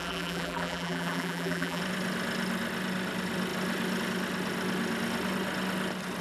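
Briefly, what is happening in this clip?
Massey Ferguson tractor's diesel engine running steadily.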